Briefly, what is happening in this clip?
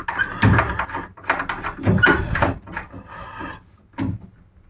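Handling noise from a portable air conditioner's rubber drain plug and the unit's plastic casing: irregular knocks, rubs and scrapes as the plug is worked.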